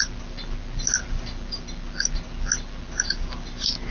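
A few faint computer mouse clicks, irregularly spaced, over near silence.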